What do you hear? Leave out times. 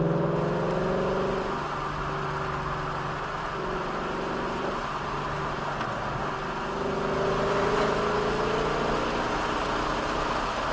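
Vehicle engine under way.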